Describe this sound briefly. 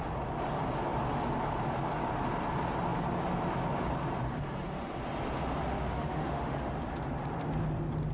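A 2009 Porsche 911's flat-six engine and road noise heard from inside the car at track speed, the engine running steadily as the car slows hard for a tight corner.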